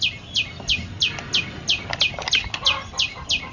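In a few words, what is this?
bird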